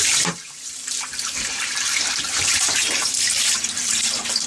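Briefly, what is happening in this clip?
Seawater rushing and spraying into a sailboat's bilge through the open propeller shaft stern tube while the shaft seal is being changed afloat, over a steady low hum.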